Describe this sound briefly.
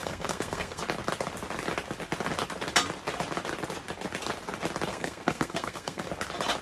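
Rain on a clear tent.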